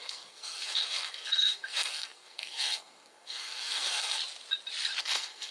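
Dry fallen leaves and brush crunching and rustling underfoot and in hand, irregular and loudest a little under one and a half seconds in, with a short lull near the middle and a sharp snap about four and a half seconds in.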